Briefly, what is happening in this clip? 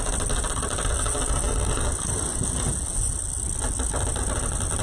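Rotary cutter rolling through plastic deco mesh on a cutting mat: a rapid, continuous run of fine clicks as the blade crosses the mesh strands, over a steady background hum.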